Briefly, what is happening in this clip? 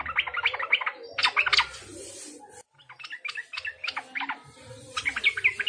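Yellow-vented bulbul singing.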